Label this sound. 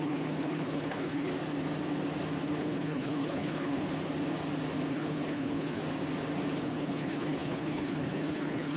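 ticking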